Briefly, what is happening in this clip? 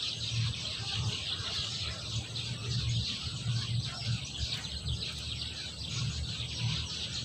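Backyard outdoor ambience: a steady high-pitched hiss with scattered bird chirps, over a faint low hum that comes and goes.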